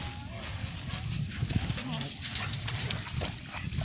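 A yellow Labrador retriever giving excited barks and whines, eager for the ball to be thrown again, over a steady low rumble.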